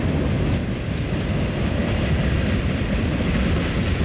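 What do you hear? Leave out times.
Freight train's cars rolling past close by: a loud, steady rumble of steel wheels on the rails as boxcars, covered hoppers and tank cars go by.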